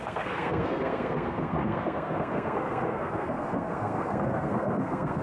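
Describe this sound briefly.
Loud, steady rushing and rumbling noise of the kind a thunderstorm with rain makes.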